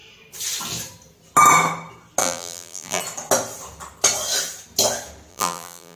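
Metal spatula scraping and knocking against a steel wok while stirring food: a softer scrape about half a second in, then a string of sharp clanks and scrapes, roughly one to two a second, the first the loudest.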